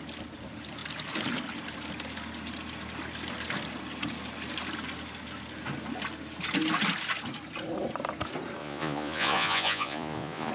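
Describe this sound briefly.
Water running and splashing, with several louder gushes, over a steady low hum.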